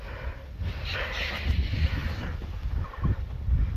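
Wind rumbling unevenly on the microphone, with faint rustling.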